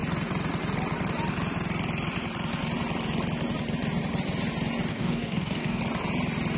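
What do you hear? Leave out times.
Wet concrete being scraped and dragged level across a reinforced roof slab with a straight pipe and a screed board, an irregular rubbing and scraping.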